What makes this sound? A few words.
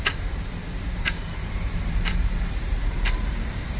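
clock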